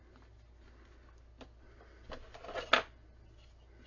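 Hands handling a paper card and stickers on a tabletop, with faint clicks and then a short rustle ending in a sharp tap about three seconds in, as a ruler is laid on the card.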